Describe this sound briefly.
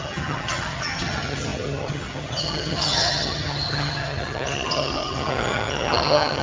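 Basketball being dribbled on a hardwood gym floor, with sneakers squeaking and players calling out.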